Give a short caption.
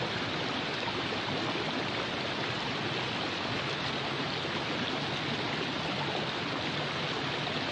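The Virgin River flowing, a steady, unbroken rush of running water.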